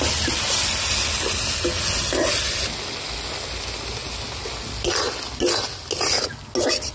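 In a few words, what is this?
frying pan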